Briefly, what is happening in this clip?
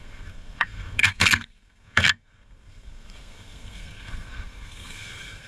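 Skis hissing through powder snow over a low wind rumble on the microphone, broken by about five sharp snaps and knocks.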